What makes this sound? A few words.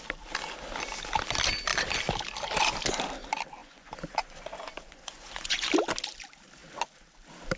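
fish splashing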